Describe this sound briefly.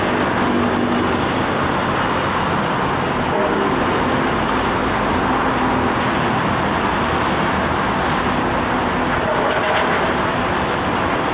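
Kobelco SK200 hydraulic excavator running steadily.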